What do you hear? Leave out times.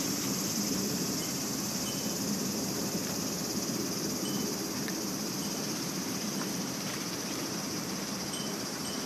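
Steady high-pitched insect chorus with short chirps repeating on and off, over a faint low background rumble.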